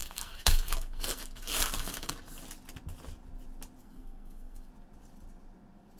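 Shiny trading-card pack wrapper being torn open and crinkled by gloved hands, with a sharp crackle under a second in. The crackling dies down after about three seconds to faint handling of the cards.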